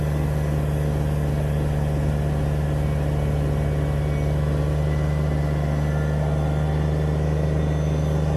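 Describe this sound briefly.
Kubota BX25D compact tractor's three-cylinder diesel running steadily at high revs, driving a front-mounted snowblower that is throwing snow.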